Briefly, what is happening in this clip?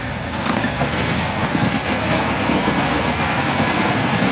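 Off-road vehicle's engine working under load as it crawls up a rock ledge.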